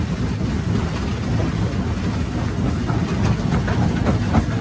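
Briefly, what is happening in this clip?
Mobile jaw crusher running steadily, its flywheels turning, with a heavy low rumble and scattered cracking and grinding as a large rock is chewed down between the jaws.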